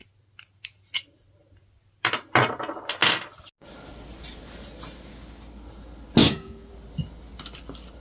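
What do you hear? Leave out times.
Scattered clicks, clinks and knocks of hand tools and small steel bicycle parts being worked on a workbench: a socket ratchet on the bolts of a sidepull brake caliper and on a crankset's chainring bolts.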